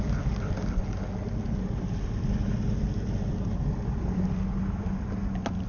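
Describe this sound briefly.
Outboard motor running steadily, its note shifting slightly a couple of times, with a few short clicks over it.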